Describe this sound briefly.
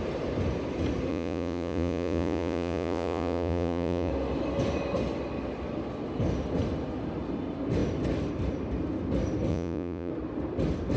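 Hong Kong electric double-decker tram pulling away and picking up speed: its traction motors whine in a slowly rising pitch over the rumble of steel wheels on the rails.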